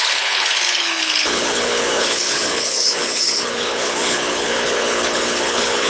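A handheld grinder is at the rod bundle clamped in the vise, its whine falling steadily in pitch. About a second in, a bench grinder takes over, its motor running steadily while the ends of cut copper-coated RG45 steel welding rods are deburred and chamfered against the wheel.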